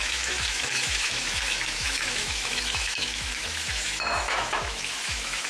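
Chicken pieces frying in hot oil in a karahi (wok), a steady sizzle with powdered spices just added. A brief louder noise comes about four seconds in.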